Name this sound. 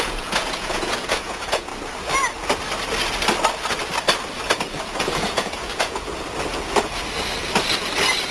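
steam train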